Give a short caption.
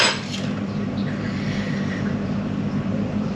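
Clatter and rustle of a plastic yogurt tub and kitchen utensils being handled on a worktop.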